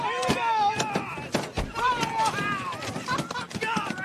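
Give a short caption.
Leaping Asian carp smacking against the metal boat and the men aboard, a rapid, irregular string of sharp slaps and thuds.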